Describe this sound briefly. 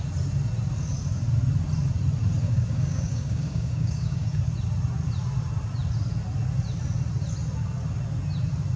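Outdoor ambience.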